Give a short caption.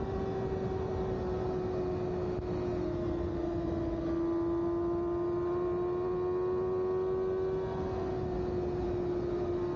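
Sport motorcycle engine running at a steady highway cruise, with wind rushing over the bike. The engine note holds nearly level, dipping and picking up a few times.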